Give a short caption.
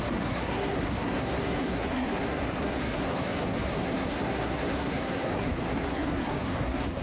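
Iguazu Falls pouring into its gorge: a loud, steady, unbroken rush of falling water.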